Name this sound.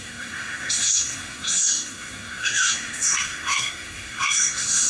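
owl chick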